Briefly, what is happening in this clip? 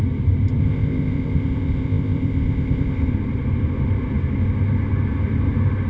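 Twin Pratt & Whitney PT6A turboprop engines and propellers of a Beechcraft King Air C90GTx running with a loud, steady drone, heard inside the cockpit.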